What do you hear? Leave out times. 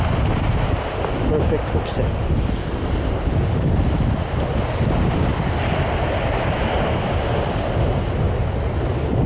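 Surf breaking on a sandy beach, under heavy wind rumble on the microphone that swells and fades with the gusts.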